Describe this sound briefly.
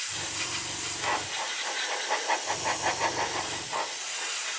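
Airbrush spraying a thin coat of primer, a steady hiss of air and paint.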